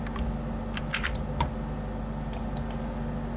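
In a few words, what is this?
computer keyboard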